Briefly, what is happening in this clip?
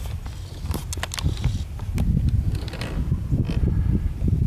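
Rumbling wind and handling noise on a handheld camera's microphone, with many small clicks and knocks.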